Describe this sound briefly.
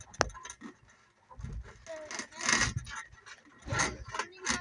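Handling noise of a phone pressed against a trampoline's mesh safety net.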